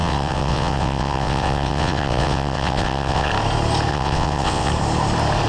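Honda Pioneer 500 side-by-side's engine running at a steady speed while driving along a dirt trail, with scattered light rattles and knocks over the bumps.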